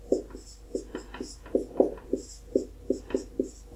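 Felt-tip marker writing on a whiteboard: an irregular run of short, faint strokes and taps, about three a second, as numbers, brackets and an equals sign are written.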